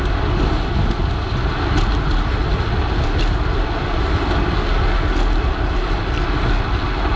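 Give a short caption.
Riding a bicycle on asphalt, heard from a camera on the bike: a steady rumble of wind on the microphone and tyres on the road.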